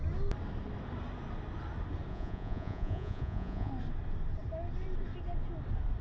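Low, steady road and engine rumble heard from inside a moving car's cabin, with quiet talking underneath. There is one sharp click about half a second in.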